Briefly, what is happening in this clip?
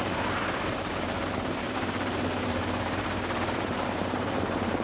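Light helicopter's engine and rotor running steadily, heard from inside the cabin in low flight.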